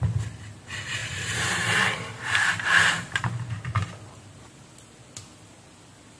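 Scraping and rubbing of a power-supply circuit board being turned over and set down on a worktable, with a few light clicks, dying away after about four seconds. A single light tick follows a little after five seconds.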